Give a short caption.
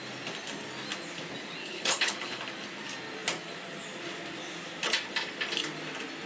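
Scattered clicks, taps and scrapes of hand-tool work on the door hardware of a 1977 VW Bay Window bus being taken apart.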